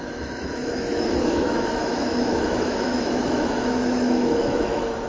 Soundscapes > Urban
Passing Tram 7
city, field-recording, outside, street, trolley